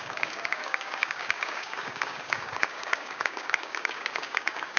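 Audience applauding: many hands clapping at once in a dense, ragged patter.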